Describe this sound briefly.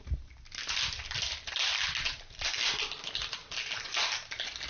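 Foil wrapper of a Panini Prizm trading card pack being torn open and crinkled in the hands.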